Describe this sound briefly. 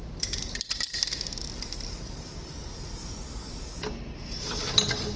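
Recoil starter of a freshly rebuilt G350L small gasoline engine being pulled several times, each pull a short rattling, clicking whirr of the rope and ratchet as the engine turns over. The engine does not fire.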